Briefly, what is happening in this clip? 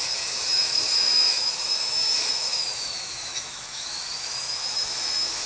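Electric angle grinder running with a high, steady whine over rough grinding noise as it grinds metal.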